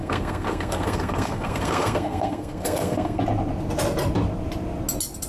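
Slices of bread being laid out on a metal baking tray: irregular light taps and knocks, two of them stronger about one and a half seconds in, and a brief scratchy sound near the end.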